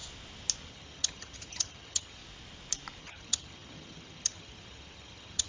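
Computer mouse clicking: about ten short, sharp clicks at uneven intervals.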